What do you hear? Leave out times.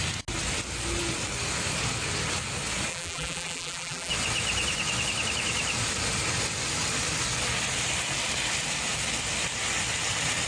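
New York strip steaks sizzling on a hot propane flat-top griddle: a steady hiss of searing over a burner turned up high.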